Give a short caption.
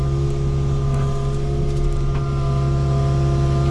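Kubota KX057-4 excavator's diesel engine running at a steady pitch, with a few brief dips in its note as the hydraulics work to grab brush.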